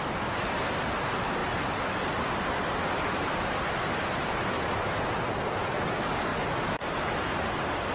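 Steady rush of freefall wind noise from skydivers falling through the air. A brief click about six and a half seconds in, after which the rush sounds slightly duller.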